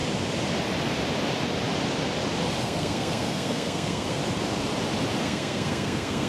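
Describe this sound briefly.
Stormy sea surf breaking offshore and washing up the sand, a steady, even roar of water.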